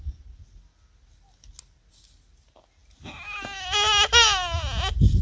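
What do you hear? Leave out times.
A person crying.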